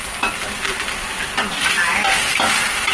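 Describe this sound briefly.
Metal spatula clinking and scraping against a large aluminium wok as meat and curry paste are stirred, about eight irregular knocks over a light frying sizzle.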